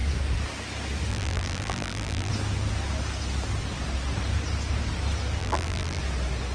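Outdoor ambience: a steady low rumble with faint, scattered short bird calls.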